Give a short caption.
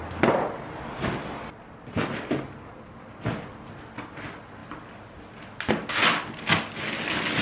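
Rustling and crinkling from a foil-lined insulated delivery bag and its wrapped contents being unpacked.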